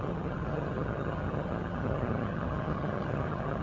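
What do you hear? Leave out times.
Road and engine noise inside a moving car: a steady low hum with engine tones that shift as the car changes speed.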